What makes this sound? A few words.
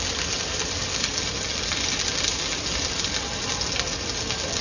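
frying fish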